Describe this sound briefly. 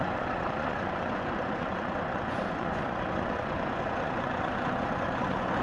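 Diesel engine of a heavy semi-truck tractor running as the truck drives slowly.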